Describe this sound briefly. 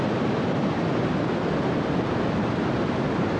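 Heavy ocean surf breaking on a beach, several rows of breakers at once, heard as a steady rushing wash of noise.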